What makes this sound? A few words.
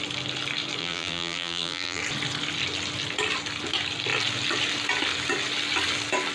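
frying food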